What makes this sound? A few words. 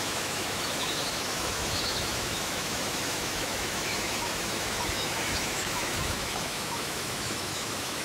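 outdoor ambience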